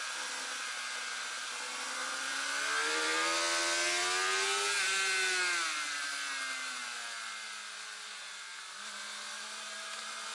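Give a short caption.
Suzuki GSX-R 750 K8's inline-four engine at track speed, heard from a camera on the bike, with wind rush throughout.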